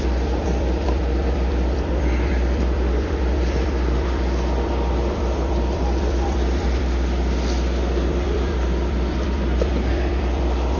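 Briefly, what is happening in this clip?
Steady low drone of a fishing trawler's engine and deck machinery, running evenly without change.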